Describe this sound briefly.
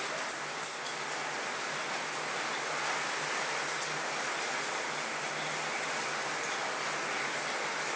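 Steady rain falling on a cruise ship's mostly metal balcony and railing: a dense, even hiss that rattles around the metal. A faint low hum runs underneath.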